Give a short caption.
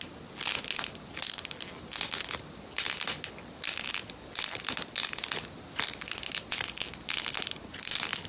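Hands squeezing, kneading and pressing slime, giving rapid runs of short sticky crackles and pops. They fall away to a quiet stretch with a faint low hum.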